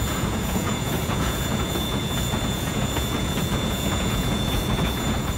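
Narrow-gauge steam locomotive YX141 rolling along the track, heard from its footplate: a steady rumble of wheels and running gear on the rails with faint clicks.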